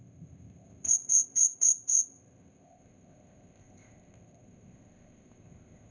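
Male blue-crowned hanging parrot (serindit) giving five loud, sharp, very high-pitched call notes in quick succession, about four a second, starting about a second in. A fainter call follows near the middle.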